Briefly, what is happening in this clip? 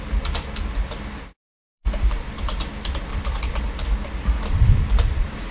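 Typing on a computer keyboard: irregular runs of key clicks over a low steady hum.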